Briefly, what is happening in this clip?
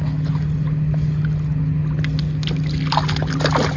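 A boat motor running with a steady low hum, with scattered faint clicks and knocks over it.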